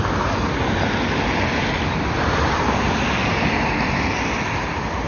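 Wind rumbling on a phone's microphone: a steady low rush of noise.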